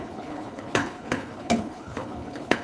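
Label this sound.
spoon stirring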